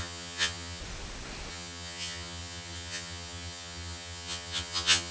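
Sticky tape being handled between the fingers, giving a handful of short, sharp clicks and crackles in a near-silent room, four of them in a quick run near the end.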